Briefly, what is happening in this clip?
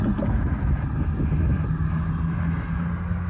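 Wind buffeting the microphone over road traffic, a dense gusty rumble.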